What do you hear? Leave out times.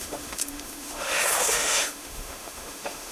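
Close-miked eating by hand: chewing and mouth clicks as a woman eats curried pork and rice, with small clicks scattered throughout.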